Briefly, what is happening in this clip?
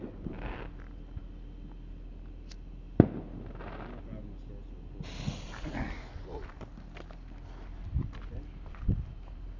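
Consumer repeater firework firing aerial shots.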